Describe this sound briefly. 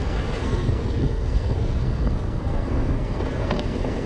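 Mountain bike ridden over a rough trail, heard on a bike-mounted action camera: a steady rush of wind on the microphone and tyre noise, broken by frequent short knocks and rattles from the bike.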